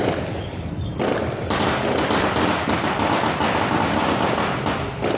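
A string of firecrackers going off in a fast run of sharp cracks. A few short bursts come first, then a dense crackling that starts about one and a half seconds in and stops shortly before the end.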